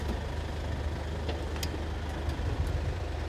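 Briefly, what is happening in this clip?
Mercedes-Benz V-Class van idling with a steady low hum.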